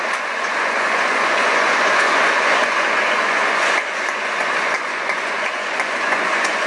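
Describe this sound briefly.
Audience applauding steadily.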